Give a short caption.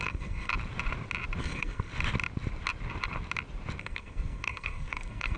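Mountain bike riding over a leaf-strewn dirt trail: quick, irregular clicks and rattles as it runs over bumps, over a low rumble.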